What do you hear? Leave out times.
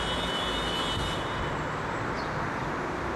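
Boeing 787 jet engines on approach overhead: a steady, broad jet roar.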